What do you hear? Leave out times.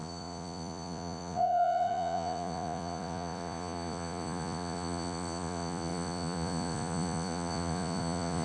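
Freight train passing through a station behind an electric locomotive.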